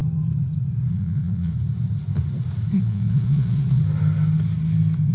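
A low, steady droning rumble from a film soundtrack, made of a few held low tones. The tones shift slightly about three seconds in.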